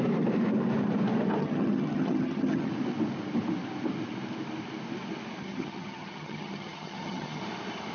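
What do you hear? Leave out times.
Greater Anglia passenger multiple-unit train running along the tracks, a steady wheel-and-rail rumble with sharp clicks over rail joints and points.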